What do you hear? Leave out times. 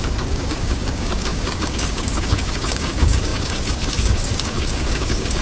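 Guinea pigs chewing and rustling hay: a steady run of small crisp clicks of munching.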